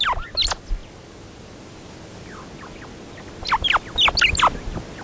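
White-browed sparrow weavers calling: two quick runs of sharp, chirpy notes that sweep down in pitch. The first run comes right at the start and the second about three and a half seconds in, with a quiet gap between them.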